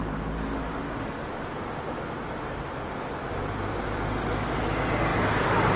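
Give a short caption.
Road traffic on a street.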